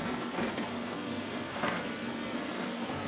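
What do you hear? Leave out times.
Volvo tracked excavator's diesel engine running steadily while the machine crawls and turns through mud, with scattered clanks and knocks from its steel tracks and the debris they ride over.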